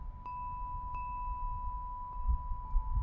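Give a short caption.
Wind chimes ringing: several long overlapping tones that hold and layer.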